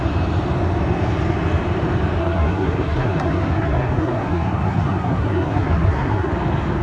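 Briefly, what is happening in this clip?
Steady low outdoor rumble.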